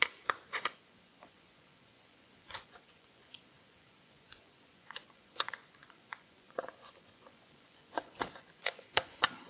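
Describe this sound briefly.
Flat-blade screwdriver prying apart a 3D-printed plastic tire mold to free a cast silicone tire: irregular clicks, snaps and crackles of the plastic parts and blade.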